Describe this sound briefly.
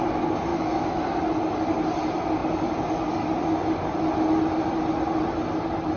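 Interior running noise of a Kawasaki & CRRC Sifang CT251 metro train travelling between stations, heard from inside the car.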